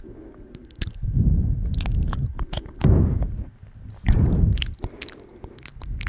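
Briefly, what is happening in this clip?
Close-miked ASMR wet mouth sounds: rapid lip and tongue clicks and smacks right at the microphone.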